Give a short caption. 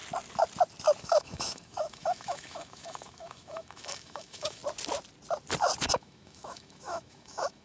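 Rabbit making short, sharp clicking squeaks.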